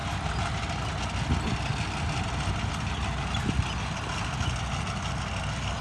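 John Deere 5310 tractor running steadily under load, pulling a super seeder working the soil, heard from some distance as an even rumble.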